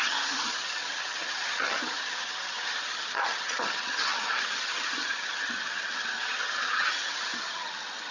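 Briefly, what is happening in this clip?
Chicken and sliced onions sizzling in oil in a pot while being stirred with a wooden spoon, with a steady hiss and scattered sharp knocks against the pot.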